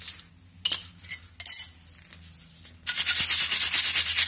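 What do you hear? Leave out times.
Steel wire brush scrubbing a brake caliper bracket clean, rapid scratchy strokes in spells.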